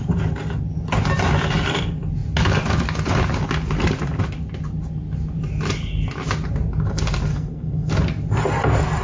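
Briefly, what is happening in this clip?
Oreo cookies clattering against a glass bowl as they are picked out by hand and put into a plastic bag: a run of irregular clicks and clinks.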